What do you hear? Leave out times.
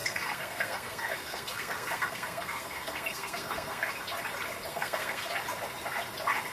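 Tabby cat eating food scooped from a bowl with its paw: a steady run of small wet clicks and smacks as it licks and chews.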